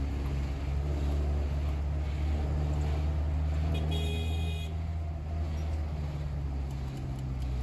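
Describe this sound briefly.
Cabin sound of a Mitsubishi Colt L300 minibus driving in traffic: its engine rises and falls in pitch as it accelerates and eases off. A horn toots several times.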